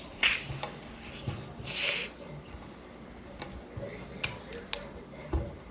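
A 16.9 oz plastic soda bottle's screw cap twisted open: a brief hiss of escaping carbonation about one and a half seconds in, after a fainter puff about half a second in. A few small sharp clicks of the cap and plastic bottle follow.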